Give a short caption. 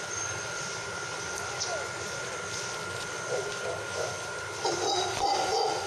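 Mantled howler monkeys calling in the treetops.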